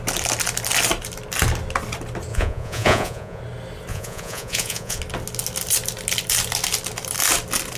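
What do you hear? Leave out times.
Hands handling a cardboard card hobby box and its foil-wrapped packs: irregular clicks, scrapes and rustles.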